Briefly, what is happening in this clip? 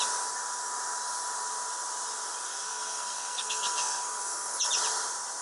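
American goldfinches calling: four short runs of two to four quick, high chirps.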